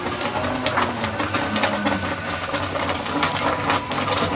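Thickened bottle-gourd kheer simmering in a pan: a steady run of small irregular pops and ticks.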